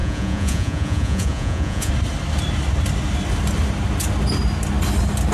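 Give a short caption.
Union Pacific freight train's diesel locomotives passing close by with a steady low engine rumble.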